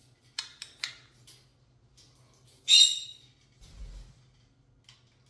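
Pyrrhura conure calling: a few short sharp chirps about half a second in, then one loud harsh squawk about two and a half seconds in. A dull low thump follows about a second later.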